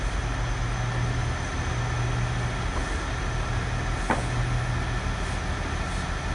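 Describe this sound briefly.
Engine of a truck-mounted crane running steadily as it hoists a load.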